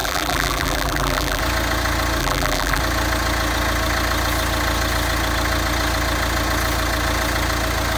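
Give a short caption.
Nissan Qashqai J11 engine idling steadily.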